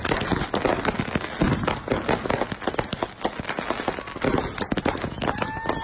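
Fireworks going off: a dense, irregular crackle of sharp pops and bangs from rockets and fountains. A steady whistling tone joins near the end.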